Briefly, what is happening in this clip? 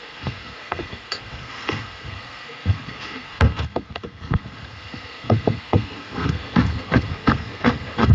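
Kitchen knife chopping on a cutting board: a few scattered knocks.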